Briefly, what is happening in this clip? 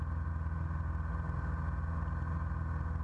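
Single-engine light aircraft's piston engine and propeller droning steadily in cruise, heard from inside the cockpit; the pitch and level hold constant.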